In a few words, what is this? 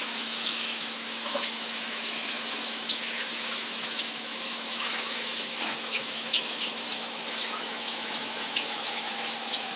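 faucet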